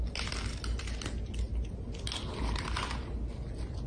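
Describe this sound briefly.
Cats crunching dry kibble from a bowl: irregular crunches and clicks.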